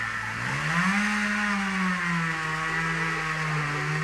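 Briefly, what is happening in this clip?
A nearby engine running.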